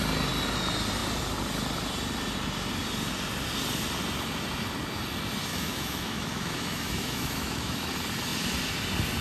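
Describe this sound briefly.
Airbus EC135 twin-turbine helicopter running on the ground with its main rotor turning: a steady engine and rotor noise with a faint high whine over it.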